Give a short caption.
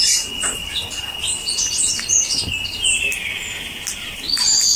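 Tame Eurasian golden oriole giving short, high chirps in quick scattered runs, over a steady thin high-pitched whine that shifts pitch a few times.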